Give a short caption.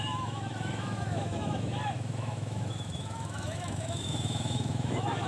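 Several voices calling out in short rising-and-falling shouts over a steady low rumble.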